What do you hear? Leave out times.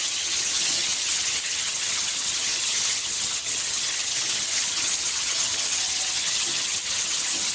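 Sliced tomato and chillies frying in hot oil with garlic and shallots in a wok, stirred with a spatula: a steady sizzling hiss.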